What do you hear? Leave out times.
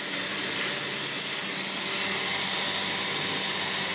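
Semi-automatic poultry feed plant machinery running as it grinds grain into feed.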